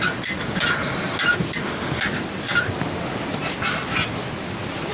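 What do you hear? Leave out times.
Metal teaspoon stirring tea in a small tea glass, clinking against the glass in sharp, irregular ticks.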